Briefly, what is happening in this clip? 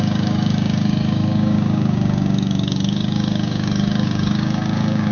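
Petrol walk-behind lawn mower engine running steadily at a constant pitch while cutting grass.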